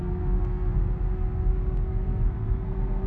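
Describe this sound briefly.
2018 Mazda 6's 2.5-litre naturally aspirated four-cylinder pulling hard in one gear during a flat-out acceleration run. Its note rises slowly and steadily, heard from inside the cabin over heavy road and wind rumble.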